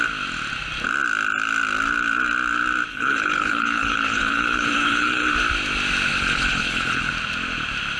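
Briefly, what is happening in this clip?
Motocross dirt bike engine under hard riding, its revs rising and falling over and over, with a few brief drops off the throttle, heard from the rider's helmet.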